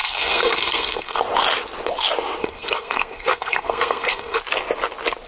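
A person biting and chewing food with a run of irregular sharp crunches.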